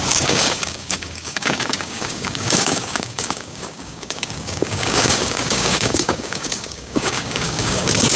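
Footsteps crunching and rustling through dry fallen leaves and twigs, in irregular steps, with a sharper crack about eight seconds in.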